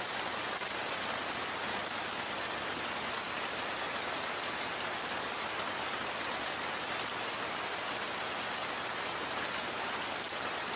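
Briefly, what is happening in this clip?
Steady rain falling: an even hiss of rain with faint drop ticks.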